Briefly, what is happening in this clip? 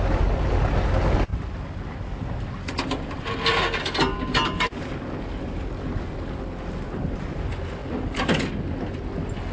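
Outboard motor running steadily as the boat moves, with water rushing past the hull and wind gusting on the microphone several times.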